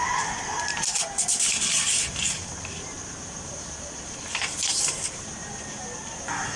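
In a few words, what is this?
rooster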